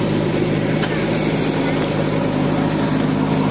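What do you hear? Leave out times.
Diesel engines of a JCB 3DX backhoe loader and a Mahindra tractor running steadily.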